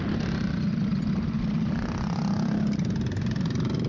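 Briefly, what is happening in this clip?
Honda mini bike's small engine running hard, heard from on board, its pitch rising and falling with the throttle.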